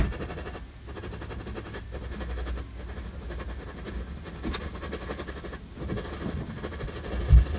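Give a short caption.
Graphite pencil scratching faintly on drawing paper in quick shading strokes.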